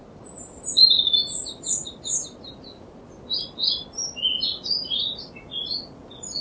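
A songbird singing in two phrases: a quick run of short high chirps, then after a brief pause a varied string of high notes, over a faint steady hiss.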